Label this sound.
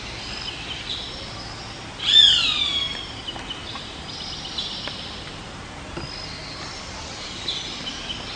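hawk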